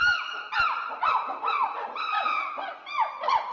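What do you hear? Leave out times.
Several chimpanzees calling loudly.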